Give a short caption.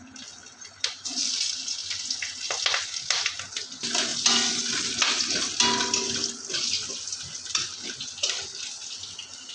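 Nigella seeds and slit green chillies sizzling lightly in a little oil in a steel kadai.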